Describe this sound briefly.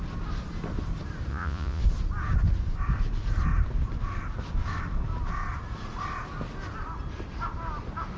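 Crows cawing repeatedly.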